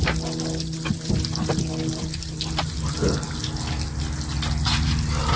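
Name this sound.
dripping water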